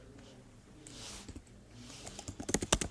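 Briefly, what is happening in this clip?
Computer keyboard typing.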